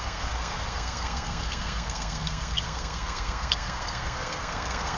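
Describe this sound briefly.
Steady ambient noise.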